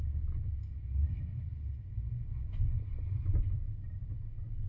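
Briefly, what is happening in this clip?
Lifted Ford Explorer's engine rumbling low and unevenly, swelling and easing as it crawls over rocks.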